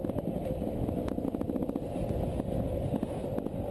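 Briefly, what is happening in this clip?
Beta 300 RR two-stroke dirt bike engine running hard on a trail ride, its pitch rising and falling again and again as the throttle opens and closes.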